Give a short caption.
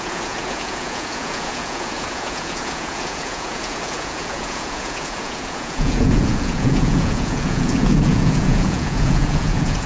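Steady rain falling throughout.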